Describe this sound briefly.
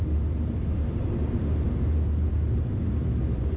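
Steady low rumble of an Airbus A340-300 flight deck in flight.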